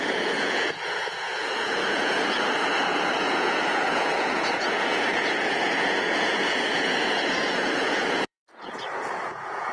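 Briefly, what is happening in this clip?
Jet engines of an Airbus A320-family twin-jet airliner running as it passes low overhead on landing approach: a steady, loud rush of noise.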